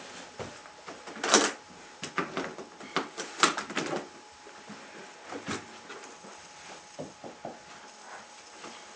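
Scattered knocks, clicks and short rustles at irregular intervals, busiest between about one and four seconds in.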